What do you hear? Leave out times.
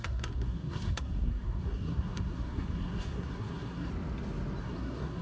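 Steady low rumble of a vehicle creeping along at low speed, heard from inside the cabin.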